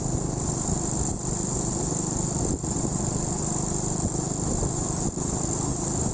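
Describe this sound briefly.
Honda Win 100 motorcycle running on the move, its engine note under a heavy rumble of wind on the microphone, with a steady high insect chirring over it.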